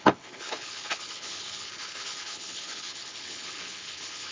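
Two short knocks, then a cloth rubbing a mineral oil and beeswax finish into a walnut cutting board: a steady, even rubbing hiss.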